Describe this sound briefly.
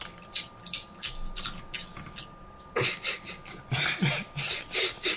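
Wet, sticky mouth clicks and smacks close to a microphone, like walking barefoot on a wet, sticky floor.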